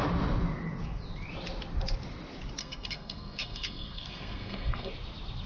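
A short rustling knock at the start, then a quiet stretch with scattered short bird chirps.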